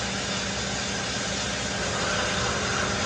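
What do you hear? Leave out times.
Oxy-fuel torch hissing steadily as its flame heats the steel ABS tone ring on a truck brake rotor hub, over a steady mechanical hum.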